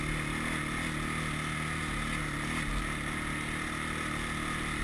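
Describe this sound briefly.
Honda 400EX sport quad's single-cylinder four-stroke engine running steadily under way, its pitch stepping up and down with the throttle.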